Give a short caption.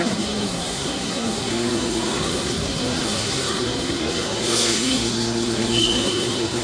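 A hydraulic scrap metal baler's power unit, electric motors driving hydraulic pumps, running with a steady machine hum.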